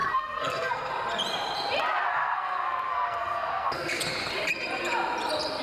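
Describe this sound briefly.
Basketball bouncing on an indoor court during play, with players' voices calling out, echoing in a large sports hall.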